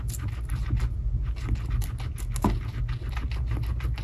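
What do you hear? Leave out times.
Guinea pigs biting and chewing celery stalks.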